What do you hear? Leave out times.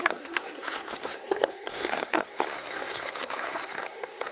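Clicks, knocks and scraping as metal parts of a four-stroke grass trimmer engine (crankshaft, flywheel, piston) are handled and fitted by hand.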